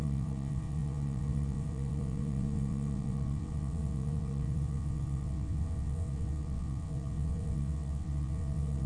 Barge, Yeatman, Missouri, USA - Motorboat Barge Contact Mic
A barge from a gravel dredging operation sits partially buried in a gravel bar. The cavernous interior is covered by sheet metal. A contact mic is attached to the sheet metal and records low sounds from a very slow motorboat in the Meramec River. The harmonics of the sound change as the boat approaches and passes the barge. Random objects also fall on the barge.